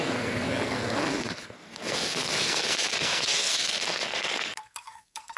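Tent door being opened from inside: zip and nylon fabric rustling in two long stretches. Then, near the end, light clicks of a spoon stirring in a metal mug, some with a short ring.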